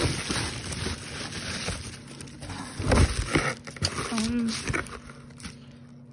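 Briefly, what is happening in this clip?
Bubble wrap and shredded paper filler crinkling and rustling as a jar is dug out of a box and unwrapped.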